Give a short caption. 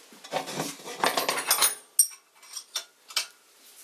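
Irregular metallic clunks and knocks from handling a vintage lathe's cast-iron cone pulley and V-belt drive, with a few louder clusters of clatter, over a faint steady hum.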